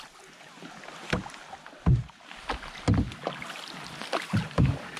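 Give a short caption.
Canoe being paddled.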